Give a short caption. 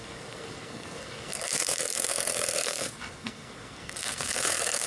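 Texas rat snake vibrating its tail against the inside of a plastic bucket.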